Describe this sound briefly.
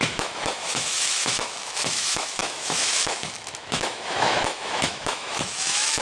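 Fireworks bursting and crackling.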